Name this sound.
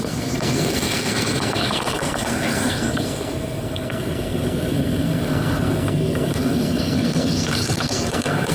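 birds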